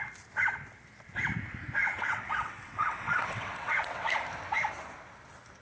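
A dog barking over and over, about two short barks a second, stopping about four and a half seconds in.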